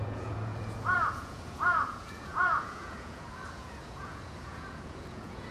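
A crow cawing three times in quick succession, each caw short and rising then falling in pitch, with a few fainter calls just after.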